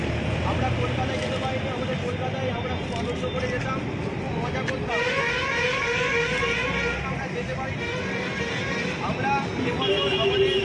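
Street noise with road traffic and the low talk of a crowd gathered close by, steady throughout.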